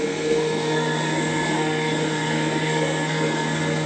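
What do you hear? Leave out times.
Electric stand mixer's meat-grinder attachment running steadily as it minces meat with onion and parsley.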